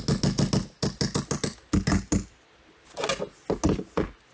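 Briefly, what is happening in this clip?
Hammers striking T1-11 plywood siding and its nails, in many short bursts of quick blows.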